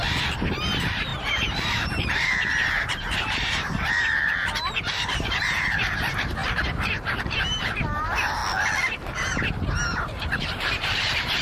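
A flock of gulls calling over one another, many short harsh squawks that bend up and down in pitch, over a steady low rumble.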